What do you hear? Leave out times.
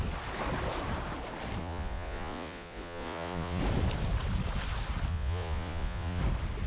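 Wind buffeting the microphone.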